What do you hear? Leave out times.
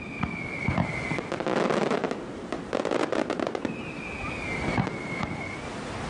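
Aerial fireworks display.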